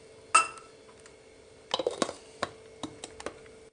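Stainless-steel mixer-grinder jar clinking and knocking as it is handled and its lid closed: one sharp ringing metallic knock about half a second in, a cluster of clatters around two seconds in, then a few lighter clicks.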